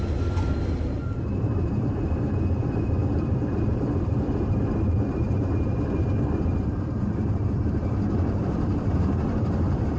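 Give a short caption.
ALCO RS-1 diesel locomotive heard from inside its cab as it pulls away, its six-cylinder ALCO 539 engine throttled up.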